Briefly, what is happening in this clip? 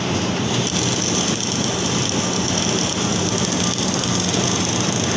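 MIG welding arc laying a bead along a steel beam seam.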